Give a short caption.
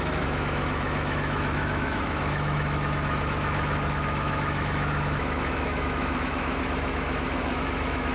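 Yamaha inboard marine engine idling steadily, heard up close in the engine room; the engine has run less than 500 hours since its overhaul.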